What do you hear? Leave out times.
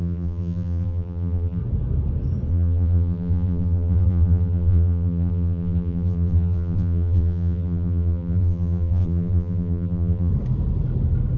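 Car driving on wet pavement, heard from inside the cabin: a steady low rumble of engine and tyre noise.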